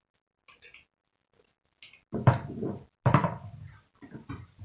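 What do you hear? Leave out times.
Small clicks of K'nex plastic parts being handled and snapped together.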